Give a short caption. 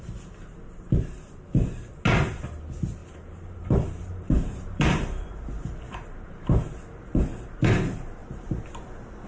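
Long thin wooden rolling pin knocking on a wooden board as dough is rolled out thin.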